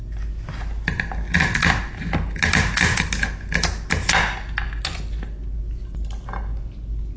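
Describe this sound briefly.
Kitchen scissors snipping through the shell and legs of a soy-sauce-marinated female swimming crab, with crisp cracks of shell.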